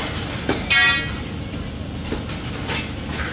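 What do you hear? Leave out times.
A steady low engine rumble.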